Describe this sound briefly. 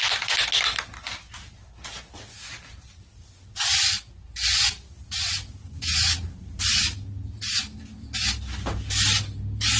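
Aerosol can of flat black automotive trim and bumper paint: first a fast clicking rattle of the mixing ball as the can is shaken.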